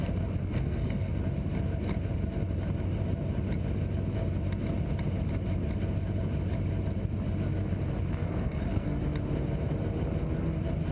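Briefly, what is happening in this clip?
Race car engines running while the cars stand stationary: a steady low idle throughout.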